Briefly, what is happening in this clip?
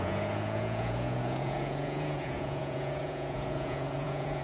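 1999 Cummins 5.9-litre 24-valve turbo-diesel, running on an Edge Comp performance box set to level 5, pushed hard.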